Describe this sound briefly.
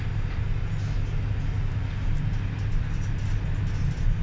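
Steady low rumble of a 1990s Fujitec traction lift car travelling down in its shaft.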